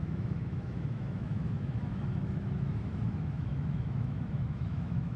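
Diesel-electric locomotive's engine running in a steady low rumble as the locomotive creeps up to couple onto the passenger carriages during shunting.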